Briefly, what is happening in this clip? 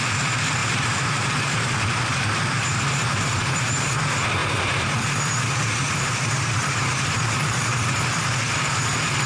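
Motorcycle ride heard from a helmet camera: steady wind rush over the low drone of a BMW F700GS's parallel-twin engine.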